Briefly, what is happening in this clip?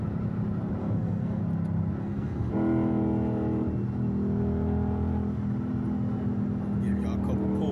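Dodge Charger R/T's 5.7-litre HEMI V8 heard from inside the cabin at highway speed, a steady engine drone.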